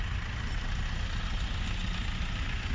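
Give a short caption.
Vintage farm tractor engines running steadily as tractors drive slowly past one after another, with a low, even rumble.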